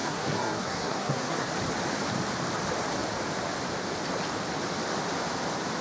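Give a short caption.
Steady rush of water pouring and splashing from water-park play features, an even, unbroken sound.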